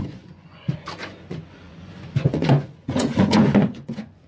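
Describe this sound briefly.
Irregular knocking and clattering of wooden hole covers and tools being handled on the fish house floor.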